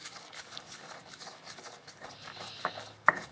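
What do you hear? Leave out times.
A stone pestle (tejolote) crushes and grinds chopped onion with salt in a volcanic-stone molcajete.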